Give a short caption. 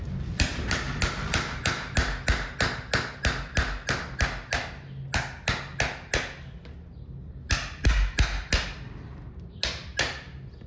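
Farrier's driving hammer tapping horseshoe nails through a steel shoe into the hoof wall, with sharp ringing strikes.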